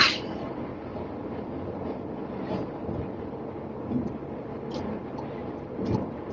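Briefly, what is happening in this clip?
Steady road and wind noise inside a moving car driving with a window open.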